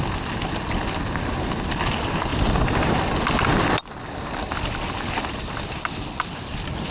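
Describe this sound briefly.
Wind buffeting the mountain biker's GoPro microphone over the rumble of tyres on a rocky dirt singletrack, with scattered small clicks and rattles from the bike.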